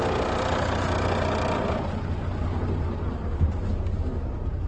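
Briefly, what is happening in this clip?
Scania 94G 260's nine-litre five-cylinder diesel idling steadily, a constant low rumble.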